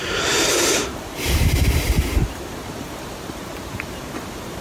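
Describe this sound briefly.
A person breathing close to the microphone.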